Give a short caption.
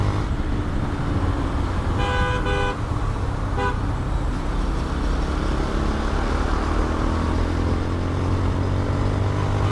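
Motorcycle engine and exhaust running under way in traffic. Its pitch climbs as it accelerates and drops back at gear changes several times.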